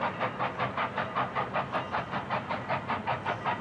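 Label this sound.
steam train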